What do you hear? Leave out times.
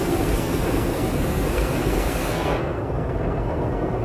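Automatic car wash heard from inside the car: water spraying hard against the windshield, with the machine's low rumble beneath.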